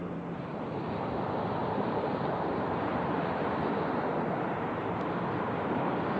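Steady noise of ocean surf mixed with wind buffeting the camcorder microphone.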